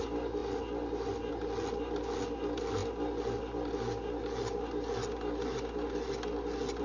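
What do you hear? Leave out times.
Electric spiralizer motor running steadily as its blade shaves a sweet potato into ribbons.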